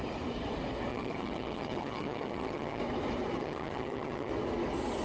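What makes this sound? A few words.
train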